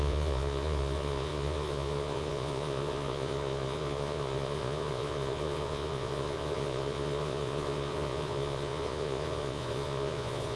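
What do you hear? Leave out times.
Steady machine hum holding one pitch.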